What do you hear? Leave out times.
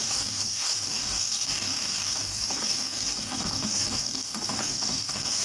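Hot oil sizzling in an earthenware clay pot as whole bay leaves and cinnamon fry, with small crackles and the scrape of a wooden spatula stirring.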